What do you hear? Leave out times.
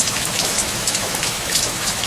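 Heavy rain falling steadily, a hiss dotted with many sharp drips and splashes, with water spilling off a roof gutter and onto wet flagstones.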